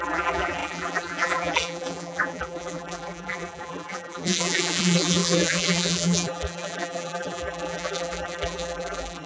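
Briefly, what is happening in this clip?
Water poured off a bowl of raw prawns into a steel sink.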